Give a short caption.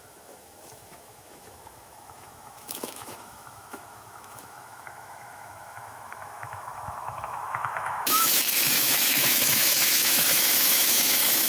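Burgers sizzling in a frying pan on a camp stove.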